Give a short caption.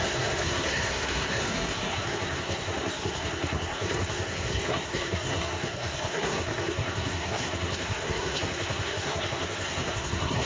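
Off-road vehicle's engine running as it is driven slowly along a rough dirt track.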